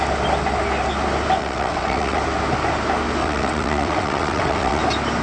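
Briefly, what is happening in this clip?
Bulldozer's diesel engine running steadily.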